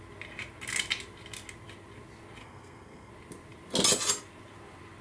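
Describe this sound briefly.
Small metal clinks and clicks as a washer and screw are worked onto a model bogie's pivot.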